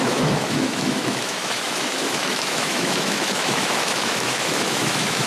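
Steady rain falling, an even, dense hiss.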